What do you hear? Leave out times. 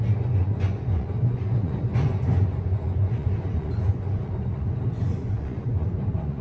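TECO Line electric streetcar running along its track, heard from the front cab: a steady low rumble, with a couple of light clicks.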